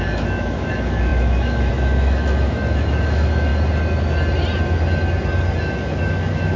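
Metra commuter train rolling past: the F59PHI diesel locomotive's engine and the bilevel cars' wheels on the rails give a steady low rumble that swells about a second in. Grade-crossing bells ring as steady high tones above it.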